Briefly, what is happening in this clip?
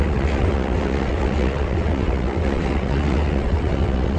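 New York City subway train running through the station with a loud steady rumble.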